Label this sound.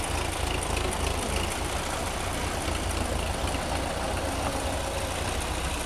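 excavator engine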